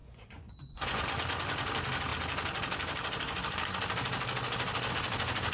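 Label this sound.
impact wrench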